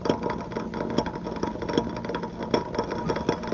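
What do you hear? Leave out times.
Nitrate solution boiling in a glass beaker on a hot plate.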